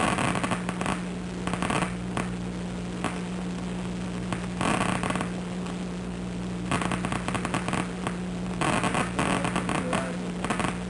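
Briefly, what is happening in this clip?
Action potentials from a single simple cell in the primary visual cortex (V1), amplified and played through a loudspeaker.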